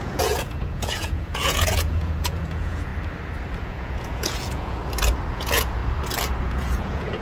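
Steel mason's trowel scraping and spreading mortar on veneer stone and in its joints: a series of short, irregular scrapes. A steady low rumble runs underneath.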